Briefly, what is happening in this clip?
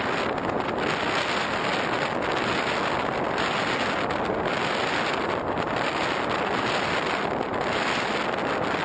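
Steady, loud rush of wind over the onboard GoPro on an X8 FPV plane in flight, with a thin high whine over it.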